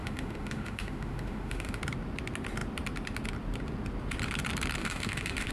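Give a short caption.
Typing on a Corne split keyboard with factory-lubed 62 g Banana Split linear switches and PBT OEM keycaps in an open case: a steady run of quick key clacks.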